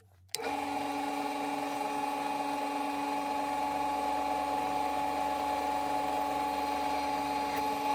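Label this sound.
drill press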